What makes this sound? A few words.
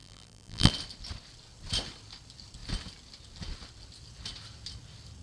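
trampoline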